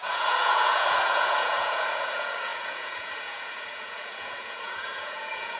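Theatre audience applauding and cheering, rising quickly at the start, then easing to a steady level.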